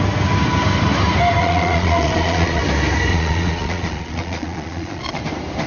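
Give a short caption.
A diesel-hauled passenger train passing close by on the main line.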